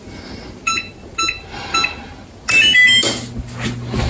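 Electric range's control panel beeping three times as the oven temperature is keyed in, then playing a louder short chime of a few notes as preheating is started. A steady low hum begins with the chime and keeps going as the oven starts to preheat.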